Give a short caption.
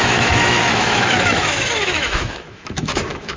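Motorised drum drain-cleaning machine running steadily, its cable turning in a kitchen sink drain line plugged with grease.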